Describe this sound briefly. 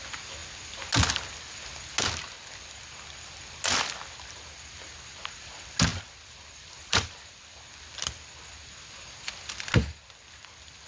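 Chopping blows from a hand-swung blade striking felled branches and wood.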